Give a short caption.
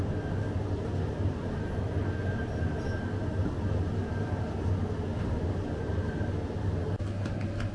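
Steady low drone of bakery machinery running.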